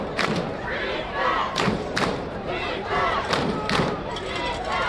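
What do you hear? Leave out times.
Football crowd and sideline voices shouting, calling and cheering.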